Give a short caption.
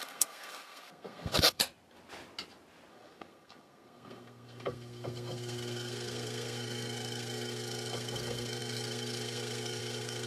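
Clicks and rattles of wire terminals being unplugged and swapped by hand.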